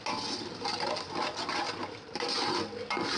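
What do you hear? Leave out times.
Wooden spoon stirring and scraping yogurt and fried onions around a metal pot, over hot oil sizzling.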